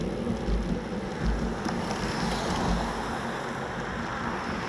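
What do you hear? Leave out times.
Riding noise from a road bike moving at about 12 mph: steady wind rumble on the bike-mounted camera's microphone mixed with tyre and road hum.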